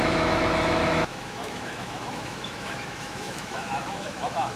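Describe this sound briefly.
A motor engine running steadily and loudly.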